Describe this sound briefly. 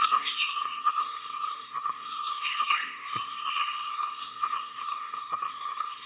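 Forest insect chorus: a steady high buzz over a lower pulsing trill.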